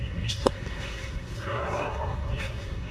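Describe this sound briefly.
Low steady hum of room noise with a few faint high chirps.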